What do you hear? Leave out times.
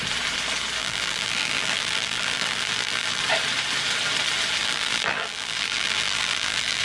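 Shredded mozzarella sizzling as it melts on a hot electric griddle, a steady hiss, while a spatula pushes and scrapes it around.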